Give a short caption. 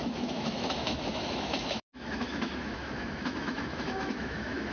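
Kangra Valley narrow-gauge toy train running, heard from inside a carriage, with the wheels clattering over the rail joints and a low rumble.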